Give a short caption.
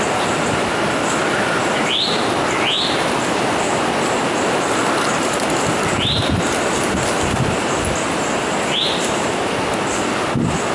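A bird calling.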